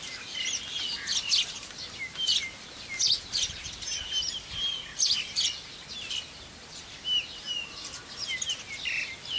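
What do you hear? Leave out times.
Wild birds chirping and singing continuously in a dense chorus of short, quick calls.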